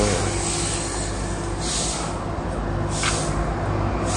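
A steady low motor hum, with three short hisses about a second apart in the second half.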